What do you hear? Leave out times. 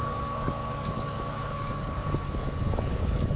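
Engine of a wooden outrigger boat running steadily under way, with wind buffeting the microphone and water rushing along the hull.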